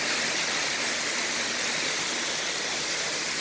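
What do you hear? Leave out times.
Heavy rain pouring steadily onto a wet street, with a steady hiss of falling and running water.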